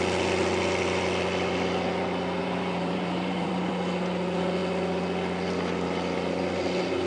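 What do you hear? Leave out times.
Challenger MT765B tracked tractor's diesel engine running steadily under load while pulling an eight-furrow plough.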